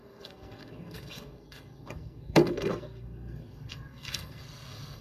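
Handling noises over a steady low hum: scattered light clicks and scuffs, and one sharp knock about two seconds in, as a styrofoam food container is set down on the ground.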